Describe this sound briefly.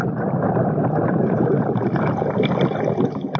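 Muffled underwater noise while diving, gurgling bubbles and breathing through a surface-supplied air line.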